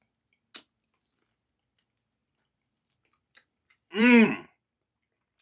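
A man eating a barbecued rib: one sharp click of a bite about half a second in and a couple of faint mouth ticks, then a short hummed vocal sound from him, pitch rising then falling, about four seconds in and louder than the rest.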